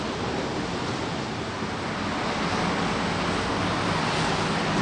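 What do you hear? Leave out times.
Wind buffeting the microphone over a steady outdoor harbour rumble.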